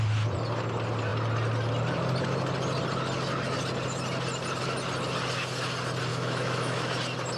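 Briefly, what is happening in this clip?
Tracked tank on the move: its engine runs with a steady low drone under the clank and squeal of its tracks.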